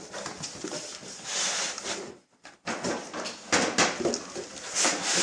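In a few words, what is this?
packaging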